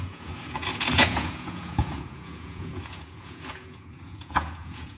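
Rustling handling noise from a fabric laptop backpack being opened and rummaged through by hand, with a few sharp clicks and knocks, the loudest about a second in and another about four seconds in.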